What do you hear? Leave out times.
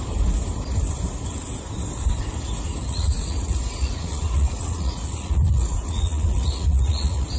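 Wind buffeting the microphone in low gusts.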